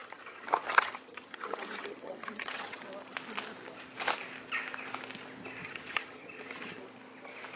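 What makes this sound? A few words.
footsteps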